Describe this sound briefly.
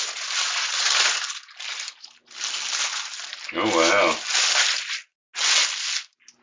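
Tissue paper being unwrapped and crumpled by hand, in a run of crinkling rustles with short gaps between.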